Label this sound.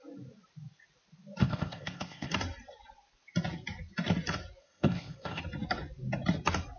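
computer keyboard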